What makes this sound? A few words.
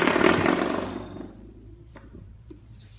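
doorstop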